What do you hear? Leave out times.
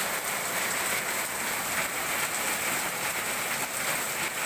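Heavy rain falling steadily onto pavement and a street, an even, unbroken rush of noise.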